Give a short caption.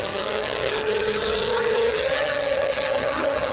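Brushless electric motor of a Playtron Candy 3S radio-controlled speedboat whining at speed.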